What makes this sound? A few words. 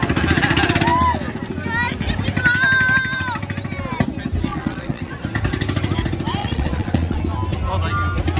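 vehicle engine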